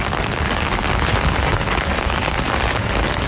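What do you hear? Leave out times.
Steady rain falling, with many small ticks of individual drops landing throughout.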